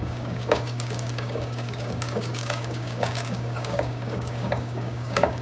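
Hand-cranked stainless steel meat mixer churning a batch of ground elk and pork, with a light knock a little more than once a second as the paddles turn, while frozen pepper jack cheese cubes are poured in. A steady low hum runs underneath.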